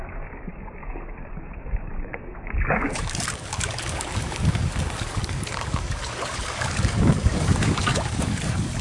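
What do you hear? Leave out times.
Wind buffeting the microphone outdoors, with the crunch and scrape of footsteps on wet stones and shingle.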